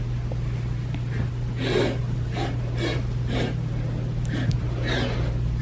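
A snake huffing: a series of short, breathy hisses about a second apart, over a steady low hum.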